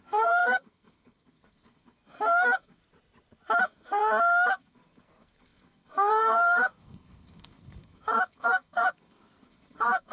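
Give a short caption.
Canada goose honks.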